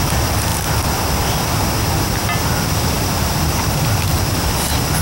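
Steady high-pitched insect chorus, of the cricket kind, over a low background rumble, with a few faint clicks.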